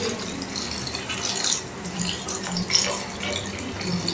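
Water poured from a steel mug into an aluminium kadai of fried vegetables, splashing faintly in uneven gushes.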